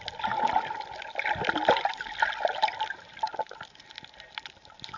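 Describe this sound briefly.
Underwater sound heard by a submerged camera: water rushing and sloshing in uneven swells.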